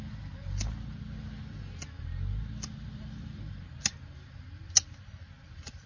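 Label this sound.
hoe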